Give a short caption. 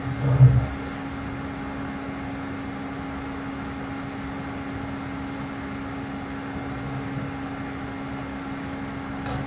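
Steady mechanical hum with a constant low tone running under everything.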